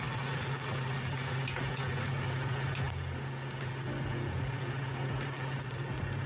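Flour-coated chicken nuggets sizzling as they are dropped one by one into hot oil in a stainless-steel pot, with a few sharp clicks over a steady low hum.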